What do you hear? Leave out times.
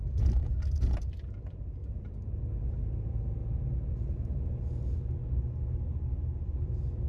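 Engine and road noise inside a moving car's cabin: a steady low rumble, with scattered light clicks and rattles.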